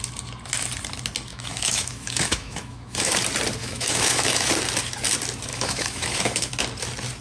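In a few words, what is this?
plastic wrapper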